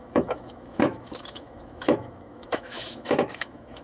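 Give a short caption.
Metal hand tools clinking and clattering as they are handled and set down.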